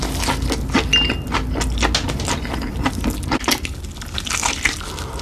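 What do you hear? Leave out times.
Close-up crunching and chewing of crispy fried chicken: irregular crackly bites into the breaded crust and chewing.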